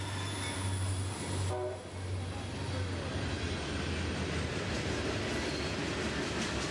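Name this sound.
freight train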